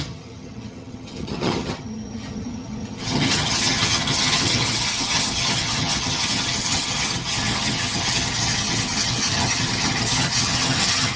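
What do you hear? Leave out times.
Stick (arc) welding: the electrode's arc running in a steady hiss with a low hum under it as a bead is laid around the galvanized steel end of an exhaust resonator.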